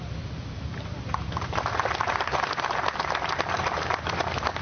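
Audience applause: many hands clapping unevenly, starting about a second in and carrying on, over a steady low hum.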